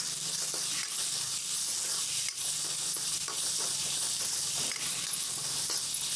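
Peas and ground spices sizzling in hot oil in an iron kadai while a steel ladle stirs them, with sharp scrapes and knocks of the ladle against the pan several times. This is masala being fried before tomatoes and water go in.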